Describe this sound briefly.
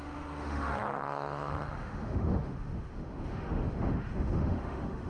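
Align T-Rex 600 electric RC helicopter flying overhead: the steady whine of its Scorpion brushless motor and rotor blades, in several even tones.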